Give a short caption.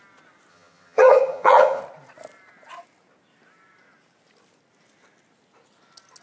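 German Shepherd barking in quick runs of several barks, separated by short pauses.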